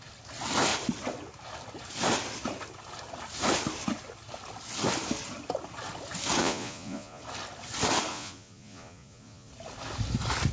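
Muddy ditch water being scooped and thrown out with a plastic basin: a splash and slosh about every second and a half, six times. Near the end comes a longer, lower sloshing as the water is stirred by wading.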